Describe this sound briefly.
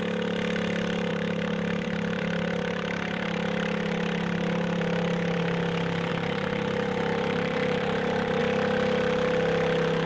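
Modified garden tractor engine running hard under load as it pulls a weight-transfer sled. It grows steadily louder as the tractor comes closer, and the pitch holds fairly steady.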